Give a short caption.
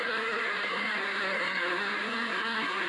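Turbocharged diesel engine of a Pro Stock pulling tractor running at full throttle under load, pulling down the track. Its engine note wavers slightly up and down.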